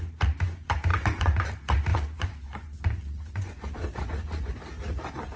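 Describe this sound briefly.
Rack of lamb being cut into chops on a metal baking tray.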